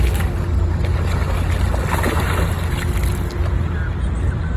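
Canada goose goslings splashing in pond water as they dive and bathe, a few short splashes over a steady low rumble of wind on the microphone.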